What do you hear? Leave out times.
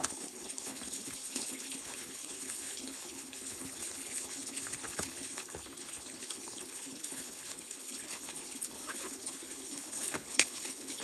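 Water running steadily from a pipe into a metal basin.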